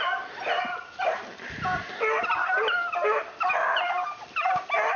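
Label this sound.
hounds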